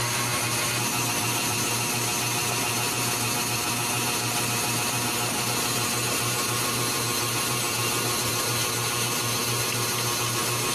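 Steady low hum with a faint hiss, and a faint click near the end.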